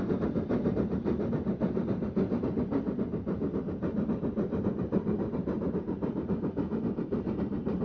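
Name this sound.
steam locomotive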